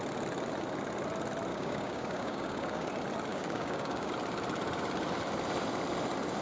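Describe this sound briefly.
Fishing boat's engine running steadily as the boat crosses choppy water, mixed with the wash of waves.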